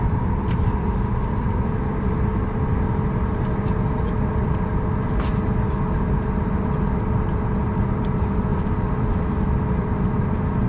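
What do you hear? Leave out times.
Cabin noise of a Boeing 737 MAX 9 on the ground, its CFM LEAP-1B engines running at idle: a steady low rumble with a few steady hum tones over it.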